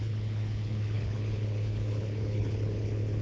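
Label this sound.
light aircraft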